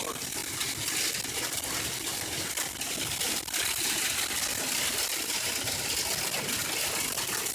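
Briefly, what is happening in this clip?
Hail and heavy rain pounding on a car's roof and windshield, heard from inside the cabin: a loud, unbroken clatter of countless small impacts.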